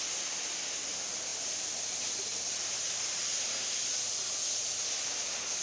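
Steady rushing noise with a strong hiss, joined by a faint low hum about one and a half seconds in.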